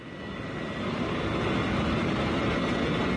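Airport ambience: a steady roar fading in from silence and growing louder over nearly four seconds, giving way abruptly to other sound just before the end.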